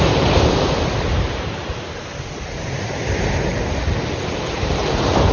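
Small waves breaking on a shingle beach and washing back. One is breaking at the start, it eases off about one and a half seconds in, and the next comes in near the end.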